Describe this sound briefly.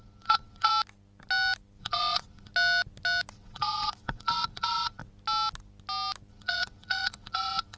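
Telephone keypad tones being dialled.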